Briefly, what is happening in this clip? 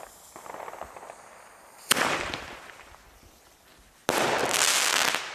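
30 mm single-shot firework shells (Bombenrohre) going off. Several sharp, loud bangs.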